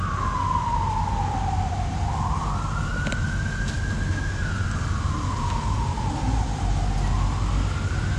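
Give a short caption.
Emergency vehicle siren wailing.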